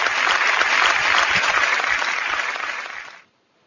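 Audience applauding, cut off abruptly about three and a half seconds in.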